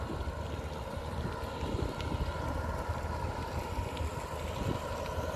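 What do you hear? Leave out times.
Steady engine drone of a farm tractor working a flooded rice paddy, with scattered clicks and rattles from a bicycle rolling over a concrete path.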